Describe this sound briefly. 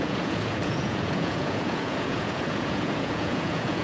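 Steady summer rainstorm: heavy rain falling as an even hiss.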